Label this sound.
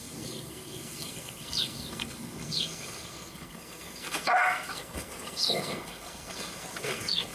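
dog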